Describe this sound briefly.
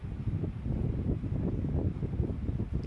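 Steady, loud low rumble of air buffeting the microphone.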